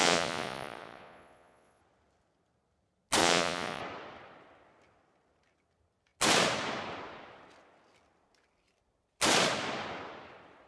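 Four single shots from a Diamondback AR-15 rifle firing .223, about three seconds apart, each sharp crack trailing off over about two seconds.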